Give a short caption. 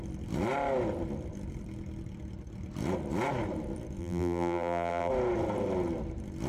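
1980 Honda CB750C's air-cooled DOHC inline-four running through a Carpy's 4-into-1 exhaust with the baffle in, blipped repeatedly from idle.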